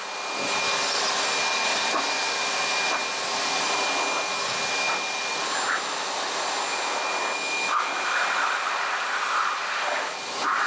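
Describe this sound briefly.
Metro Vac Air Force Commander dog dryer running, blowing a steady rush of air through its hose nozzle with a thin, steady high whine from its motor, the air noise swelling briefly a few times.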